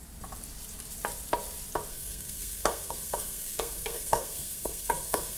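Sliced garlic and julienned ginger sizzling gently in oil in a nonstick wok. A wooden spatula stirs them, with repeated sharp taps and scrapes against the pan.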